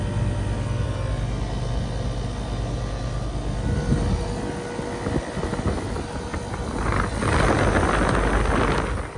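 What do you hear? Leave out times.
2021 OxBox heat pump outdoor unit running in heat mode: a steady mechanical hum from the compressor and condenser fan.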